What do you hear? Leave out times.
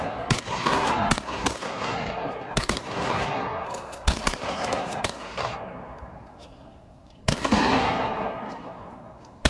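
Shotgun shots at flying clay targets.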